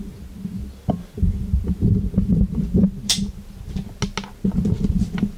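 Handling noise from a camera being picked up and moved: irregular low rubbing thumps with a few sharp clicks, over a faint steady hum.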